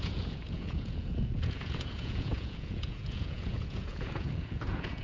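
Wind buffeting the microphone of a chest-mounted action camera during a mountain bike descent on dirt singletrack. Under it, a steady rumble of tyres on the trail, with scattered clicks and rattles from the bike.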